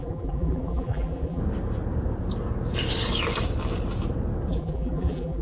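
Slurping from a spoonful of birria consommé about halfway through, with faint mouth and eating sounds and a few soft clicks over a steady low background hum.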